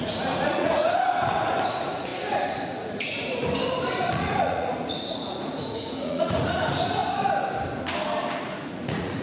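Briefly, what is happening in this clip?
Basketball game in a large echoing gym: the ball bouncing on the hardwood court, footsteps and short sharp knocks, and players calling and shouting indistinctly throughout.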